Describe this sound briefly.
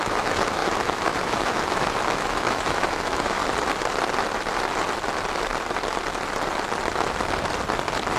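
Steady, even rainfall, a dense continuous patter of drops.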